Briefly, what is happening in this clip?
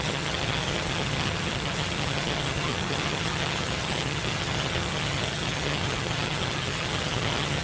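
Large waterfall plunging into a pool: a steady, unbroken rush of falling water, heaviest in the deep low end.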